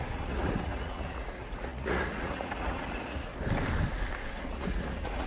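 Mountain bike riding dirt singletrack: wind buffeting the action-camera microphone over the rumble of the tyres on dirt and gravel, with louder swells about two and four seconds in.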